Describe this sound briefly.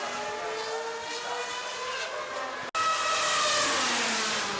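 2013 Formula 1 cars' 2.4-litre naturally aspirated V8 engines at high revs passing by, pitch climbing in steps through upshifts and falling away as cars brake, downshift and pass, with several cars overlapping at times.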